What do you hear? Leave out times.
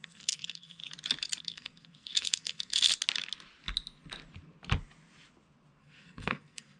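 Close handling noise from a small HO-scale model locomotive chassis.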